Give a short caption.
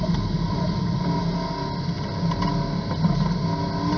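Corvette GT2 race car's V8 heard from inside the cockpit, running steady and loud at full throttle at about 147 mph.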